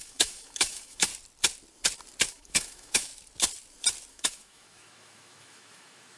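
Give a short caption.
A wooden thatcher's leggett beating the butt ends of water reed on a thatched roof, dressing the bundles up into place.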